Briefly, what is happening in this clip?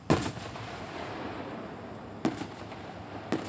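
Aerial firework shells bursting at a distance: five sharp booms, each trailed by a rolling echo.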